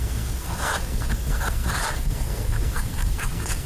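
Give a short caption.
Putty knife scraping and smearing Bondo body filler on a piece of cardboard in quick, irregular strokes, as the filler is worked together with its hardener until thoroughly mixed.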